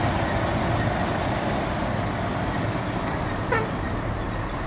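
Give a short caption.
Heavy diesel trucks with drawbar trailers driving slowly past.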